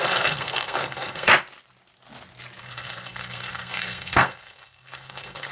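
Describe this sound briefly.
Plastic snack-cake wrappers crinkling and tearing as they are pulled open by hand.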